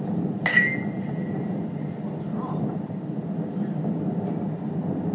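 A metal baseball bat strikes a ball about half a second in: a sharp crack with a high metallic ping that rings on briefly, over a steady low background rumble.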